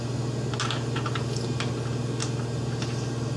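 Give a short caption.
Scattered light clicks and taps of small parts and tools being handled, over a steady low hum.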